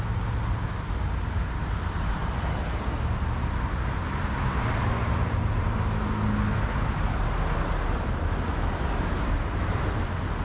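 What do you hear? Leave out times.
Busy city street traffic: cars and heavier vehicles running and passing, a steady wash of engine and tyre noise with a deep engine rumble that swells several times.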